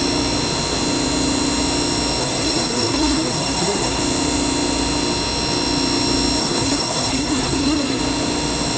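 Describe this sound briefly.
Steady electrical hum and hiss of room tone.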